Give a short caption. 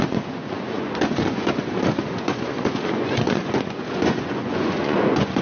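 Aerial fireworks display: shells and crackling effects bursting in rapid succession, a dense, unbroken barrage of bangs and crackles.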